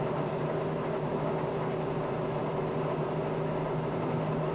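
Warner & Swasey 2A saddle-type turret lathe running under power, its geared headstock and spindle turning at a steady speed with an even mechanical hum.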